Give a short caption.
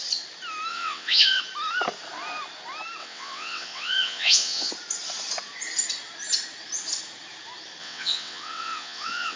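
A baby macaque crying for its mother: runs of three or four short rising-and-falling cries, with many high chirping calls around them.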